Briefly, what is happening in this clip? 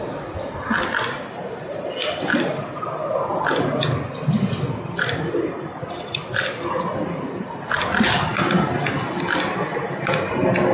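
Camera shutter clicking again and again at irregular intervals, the clicks often coming in quick pairs, as stills are taken. Faint.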